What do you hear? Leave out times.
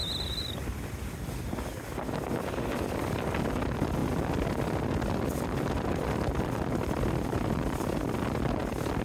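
Wind buffeting the microphone and water rushing past a boat under way.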